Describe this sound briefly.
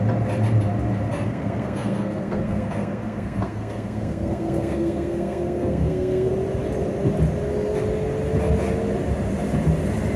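Edinburgh tram running, heard from inside the passenger saloon: a steady rumble of wheels on rail with a few light knocks.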